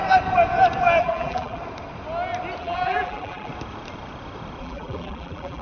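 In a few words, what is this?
referee whistle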